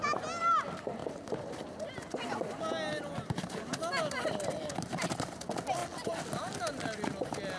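Children's voices shouting and calling across a youth soccer game, with frequent short knocks from feet striking the ball and running steps on a dirt pitch.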